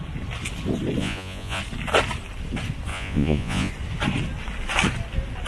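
Footsteps scuffing on a stony path, irregular, about one or two a second, over a low rumble of wind on the microphone.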